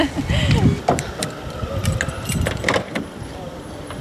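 A bunch of keys jingling on a remote key fob, with several short sharp clicks, the loudest near the three-second mark, as the car's newly fitted electric central locking is worked by remote.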